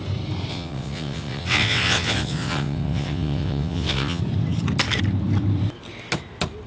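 Rotten wood deck core being pried up and handled, the soaked wood crackling, scraping and clattering as pieces break loose, over a steady low rumble. The rumble cuts off about five and a half seconds in, leaving a few sharp clicks.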